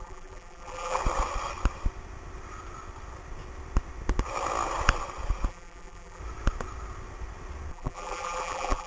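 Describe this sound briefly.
A sleeping man snoring heard over a phone line.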